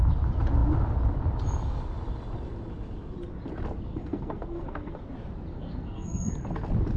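Riding noise from a Segway GT2 electric scooter on the move: a low rumble of wind and road, with scattered knocks and rattles. The rumble eases about one and a half seconds in.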